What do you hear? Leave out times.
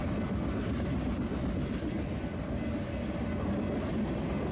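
Freight cars of a mixed manifest train rolling steadily past close by: a continuous rumble and clatter of steel wheels on the rails.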